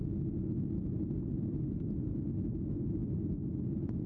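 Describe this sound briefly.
Boeing 757-200 cabin noise in the climb: the steady drone of the jet engines and rushing air, dense and low-pitched, holding an even level.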